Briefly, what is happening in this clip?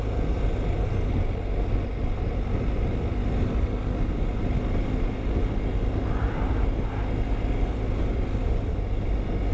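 BMW GS Adventure motorcycle running steadily as it is ridden along, a continuous low hum.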